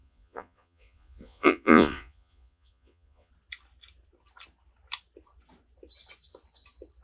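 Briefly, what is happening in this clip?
Close-up eating sounds: chewing, with chopsticks clicking against a cast-iron pan and dishes.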